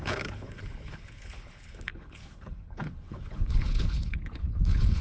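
Wind buffeting the microphone on an open boat deck: a few light clicks and knocks at first, then a loud low rumble setting in about three and a half seconds in.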